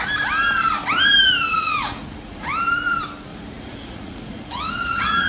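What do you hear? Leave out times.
Newborn kittens mewing.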